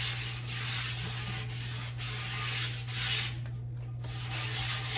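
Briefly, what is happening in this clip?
Scouring pad scrubbing a freshly electrolysed cast iron skillet, rapid scratchy back-and-forth strokes, working off the black oxide and flash rust.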